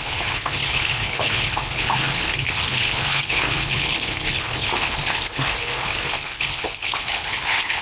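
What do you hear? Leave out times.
Garden hose jet.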